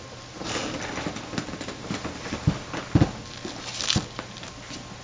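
Kitten wrestling, biting and rolling on carpet: irregular soft rustling and scuffling with a few dull thumps, the loudest a little past two and a half seconds in.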